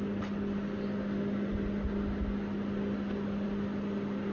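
A steady low hum over a faint hiss of room noise, with a few soft low thumps about one and a half to two and a half seconds in.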